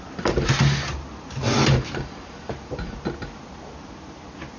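Handling noise as the camera is moved and set down: a few knocks and short rustles in the first two seconds, the loudest near two seconds in, then only faint light ticks.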